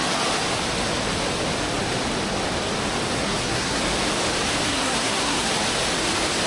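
Steady rushing of the Rain Oculus, an indoor waterfall in which water pours from a glass bowl in the ceiling down into a round pool below.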